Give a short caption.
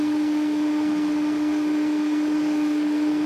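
Vitamix blender running steadily at full speed, with a constant high motor hum, liquidizing soaked sea moss and water into a smooth gel.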